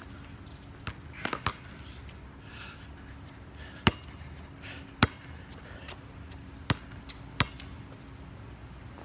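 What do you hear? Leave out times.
Basketball thudding on the outdoor court and striking the backboard and rim as shots are thrown: a series of sharp single impacts at irregular intervals.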